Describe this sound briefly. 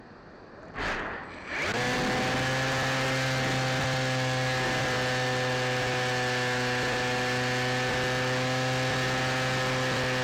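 Zagi flying-wing RC plane's propeller motor at full power, heard through the onboard camera mounted close to it: a loud, steady drone with many evenly spaced tones.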